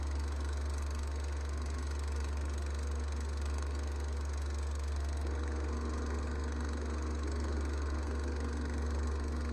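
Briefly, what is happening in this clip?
Film projector running with a steady mechanical whirr over a low hum.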